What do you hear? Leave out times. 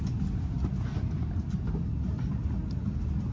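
Steady low rumble of an Airbus A320 cabin, with faint rustles and small clicks as a hand handles the fabric seatback pocket.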